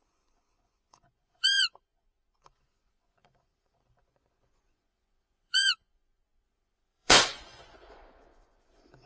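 A roe deer lure call blown twice, each a short high peep that rises and falls, about four seconds apart, to call in a roebuck. About seven seconds in comes a single loud .223 rifle shot that rings off.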